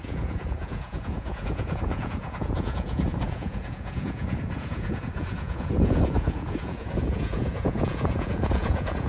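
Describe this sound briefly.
A steam-hauled train approaching and growing steadily louder.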